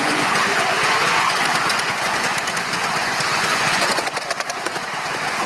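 A 5-inch gauge live-steam model of an LMS Stanier Black Five 4-6-0 running under steam, with a steady hiss of steam and rapid exhaust beats. A short run of clicks from the wheels on the track comes about four seconds in.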